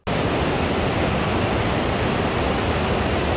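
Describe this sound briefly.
Campervan engine idling, with scattered clicks and knocks.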